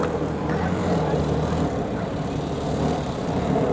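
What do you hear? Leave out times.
ATV (quad bike) engine running steadily as the quad is ridden.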